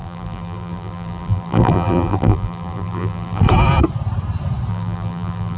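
Two brief pitched cries, about one and a half and three and a half seconds in, with a couple of sharp knocks around the first, over a steady low rumble.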